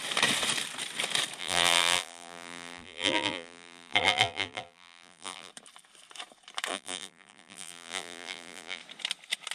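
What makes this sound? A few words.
paper bag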